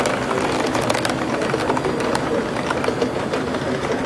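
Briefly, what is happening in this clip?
HO-scale model freight train of open-top coal cars rolling along the track, its wheels clicking rapidly and irregularly over the rail joints over a steady rolling noise.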